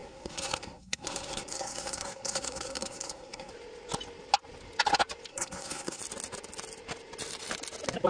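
Stick (arc) welding on steel square tubing: the electrode arc crackles and sizzles unevenly, with a brief break about a second in.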